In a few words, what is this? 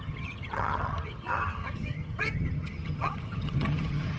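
dog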